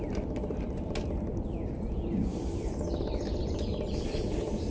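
Aerosol can of Slip Plate dry-film lubricant hissing as it is sprayed onto a sawmill rail: a short burst about halfway through, then a longer spray starting near the end. Birds chirp throughout.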